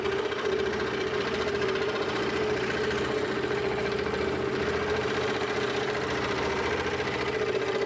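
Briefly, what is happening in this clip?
Scroll saw running with a steady hum, its blade cutting through a block of padauk wood as the piece is fed along the pattern line.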